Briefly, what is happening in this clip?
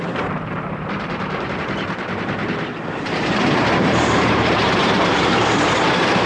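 Dense film battle noise: tanks running with their tracks clattering, mixed with gunfire and explosions.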